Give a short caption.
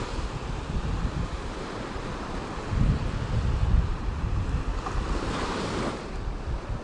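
Black Sea surf: small waves breaking and washing up a sandy shore, swelling and easing as each wave comes in, with wind gusting on the microphone.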